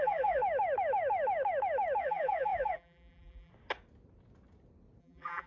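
Fire dispatch alert tone played through a Uniden BC125AT scanner's speaker: a rapid string of falling beeps, about six a second, that stops abruptly about three seconds in. A single sharp click follows nearly a second later, then a burst of radio static near the end as the next transmission opens.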